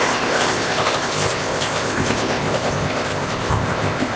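Lionel toy steam train running on metal track: a steady rumbling rattle of the freight cars' wheels rolling past, with a low steady hum.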